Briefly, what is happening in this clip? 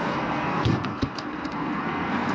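Steady outdoor background noise with a faint low hum and a few scattered knocks and clicks.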